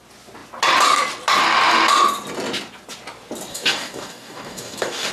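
Steel end cap of a large hydraulic cylinder being worked off the barrel: metal scraping and ringing for about a second and a half, then scattered metallic clinks and knocks as the cap is handled.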